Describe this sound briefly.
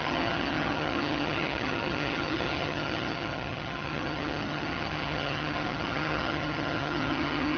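CFM56-7B jet engines of a Boeing 737-900 running at taxi power as the airliner taxis past, a steady whine and low hum over the rush of the engines.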